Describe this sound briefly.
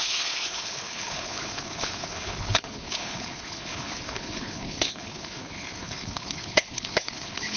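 Steady hissing and bubbling of spiced water boiling hard in a large aluminium pot over a wood fire.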